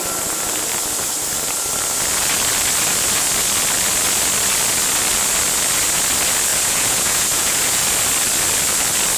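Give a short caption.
Mobile pneumatic grain conveyor running: its blower hums steadily with a high tone.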